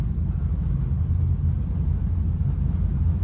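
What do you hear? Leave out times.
Steady low rumble inside a Caltrain Gallery passenger car running at speed, its wheels rolling on the rails.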